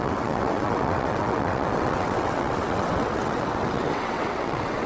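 Sea surf washing and breaking against a rocky shore below a cliff, a steady rushing noise.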